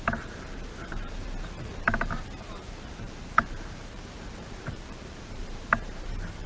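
Airsoft guns firing single shots: a handful of sharp pops spaced irregularly over a faint steady background, with three or four in quick succession near the middle.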